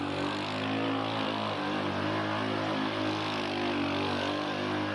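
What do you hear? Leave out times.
Quad bike (ATV) engine running under a rider's throttle.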